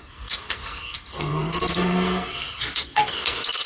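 Torque wrench ratcheting in quick runs of ticks as intake manifold bolts are tightened, with a few single sharp clicks in between. A low hum sounds for about a second near the middle.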